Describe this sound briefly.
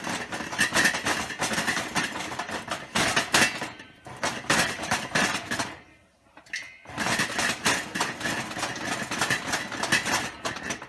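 Lidded stainless steel pot of popcorn kernels in oil being shaken back and forth on a gas stove's grate: a fast, continuous metallic scraping and rattling.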